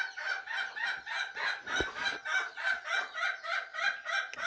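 A broody hen clucking in a rapid, even run of short clucks, about four a second.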